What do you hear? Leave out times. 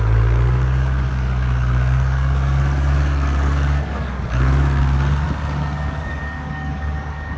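Tractor engine running steadily.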